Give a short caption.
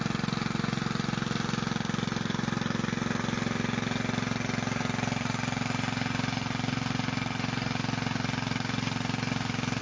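Small petrol-engine water pump running steadily at one speed, pumping water out through a plastic discharge pipe.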